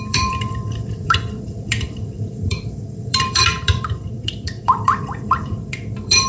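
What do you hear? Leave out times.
Metal teaspoon stirring yogurt thinned with liquid in a glass bowl, clinking repeatedly against the glass, which rings briefly after each clink.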